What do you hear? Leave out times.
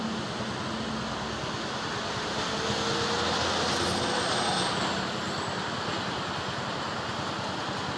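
Road traffic of cars and motorcycles, a steady hum of engines and tyres.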